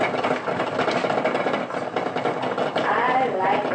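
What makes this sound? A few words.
background noise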